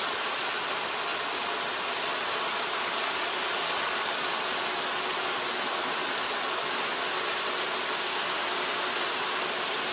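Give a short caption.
Kubota ER470 four-row combine harvester's diesel engine running steadily under harvesting load, a dense steady mechanical noise with a faint hum running through it.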